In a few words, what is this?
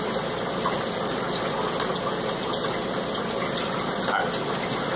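background noise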